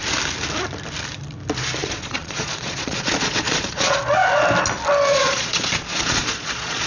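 Thin black plastic bag rustling and crinkling as hands pull it open around a cardboard parcel. About three and a half seconds in, a rooster crows once, for over a second.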